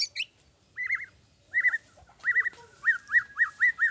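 Male white-rumped shama singing: short, clear looping whistles in quick clusters of two or three, turning near the end into an even run of about six repeated notes, roughly three a second.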